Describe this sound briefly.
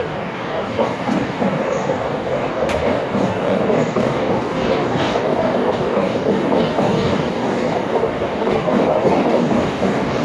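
SBB passenger coaches running past close by, the wheels clattering over rail joints and points with brief faint squeals.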